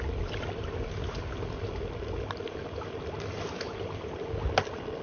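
Water running and trickling steadily, with a few small clicks and one sharper knock near the end.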